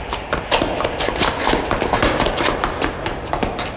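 Footsteps of a man running on hard ground: quick shoe strikes, about three a second.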